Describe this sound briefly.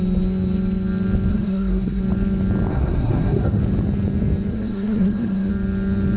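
Quadcopter's electric motors and propellers running in flight, a loud steady hum with a high whine over it, heard up close from the camera carried on the drone.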